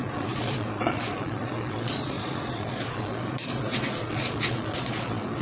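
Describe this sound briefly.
Knife and fork cutting through a steak on a plate: irregular clicks and scrapes of the cutlery against the plate.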